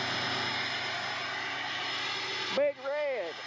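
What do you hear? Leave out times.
Pickup truck engine running steadily, loud and close at the tailpipe.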